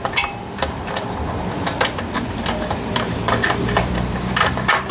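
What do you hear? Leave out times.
Hard plastic recoil-starter housing of a Subaru EA190V engine being fitted back over the flywheel: irregular clicks, knocks and rattles of plastic against metal.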